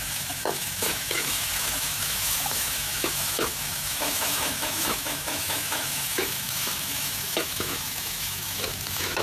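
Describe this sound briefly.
Rice frying in a hot stainless-steel wok with a steady sizzle.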